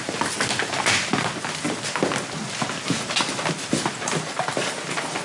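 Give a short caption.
Storage boxes being handled and stacked.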